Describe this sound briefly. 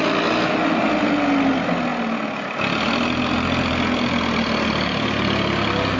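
Coconut-husk coir fibre processing machines running: a steady electric-motor hum with several held tones under a dense mechanical rattle.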